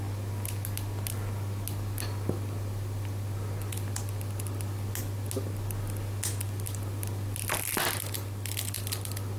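Plastic squeezy bottle of golden syrup being squeezed, the plastic giving small scattered clicks and crackles. About seven and a half seconds in comes a louder, half-second rush of noise from the bottle.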